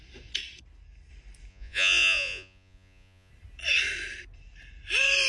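A person gasping loudly three times, sharp breathy intakes of breath with a voiced edge: the 'gasp challenge', done to startle a cat. A short click comes about half a second in.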